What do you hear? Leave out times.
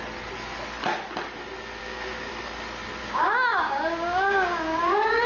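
A steady machine hum throughout.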